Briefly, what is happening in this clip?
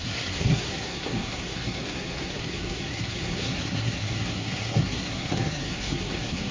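Heavy rain falling on a 2011 Infiniti EX35, heard from inside the cabin as a steady patter and hiss on the roof and windshield, over the low rumble of its tyres on the wet road.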